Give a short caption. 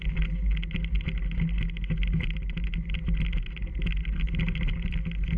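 Mountain bike ride heard from a bike- or rider-mounted camera: a steady loud rush of wind and the constant rattle and jolting of the bike over a rough, snow-covered trail.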